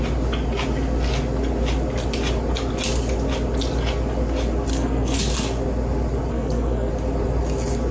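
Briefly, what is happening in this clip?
A person chewing mouthfuls of crisp Caesar salad close to the microphone: a run of irregular small crunches and mouth sounds.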